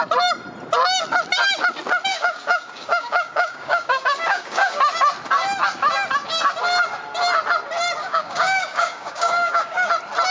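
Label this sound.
goose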